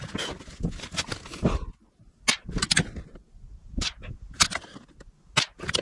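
Several shots from a CZ 452 bolt-action rifle in .22 WMR, fired a second or two apart, with sharp clicks in between.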